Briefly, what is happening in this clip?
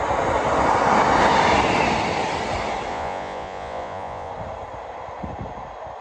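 A train passing by.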